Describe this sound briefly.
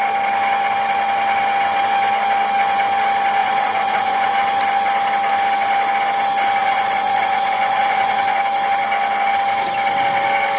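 CNC lathe running its spindle at about 1000 RPM while a turret-held tool takes a hand-fed test cut along a 1045 cold-rolled steel round bar. The result is a loud, steady machine whine with several held tones over cutting noise.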